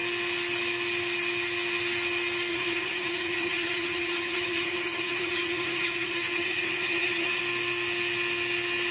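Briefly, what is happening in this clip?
Dremel rotary tool with a small abrasive grinding stone running at a steady high-pitched whine while it grinds down the top of an airsoft rifle's magazine latch. A hissing grind rides over the whine and shifts as the stone works the part.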